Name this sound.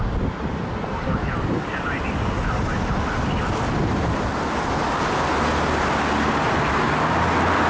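fire engine siren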